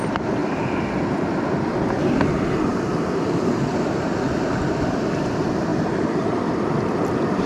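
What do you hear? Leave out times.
Steady rush of river water running over stones, with a few small clicks of hands working the hook out of a catfish.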